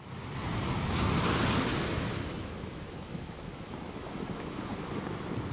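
Waves washing with wind noise, fading in and swelling to a peak with a hissing wash a second or two in, then settling into a steady rush.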